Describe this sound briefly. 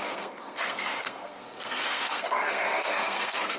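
Brush dabbing and scraping resin-wet fiberglass onto a car's inner rocker panel, making a string of irregular sharp clicks and short scrapes.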